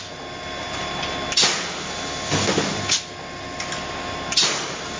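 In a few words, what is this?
welding machine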